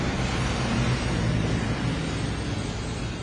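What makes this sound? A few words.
noise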